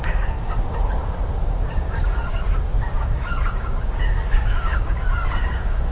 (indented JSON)
{
  "title": "Berlin, Buch, Am Sandhaus - forest edge, former Stasi hospital, birds at night",
  "date": "2021-03-04 03:30:00",
  "description": "(remote microphone: AOM5024/ IQAudio/ RasPi Zero/ LTE modem)",
  "latitude": "52.64",
  "longitude": "13.48",
  "altitude": "62",
  "timezone": "Europe/Berlin"
}